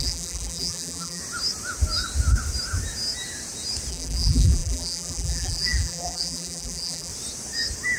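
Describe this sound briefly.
Outdoor ambience.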